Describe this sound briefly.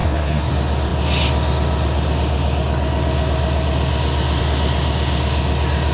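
Diesel multiple unit approaching slowly along the track, its engine a steady low drone throughout.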